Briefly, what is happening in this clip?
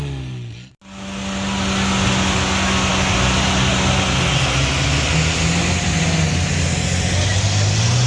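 Off-road 4x4 engines running hard in deep mud.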